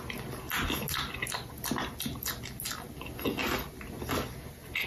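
A person chewing a tortilla chip: faint, irregular crunches, loudest about a second in.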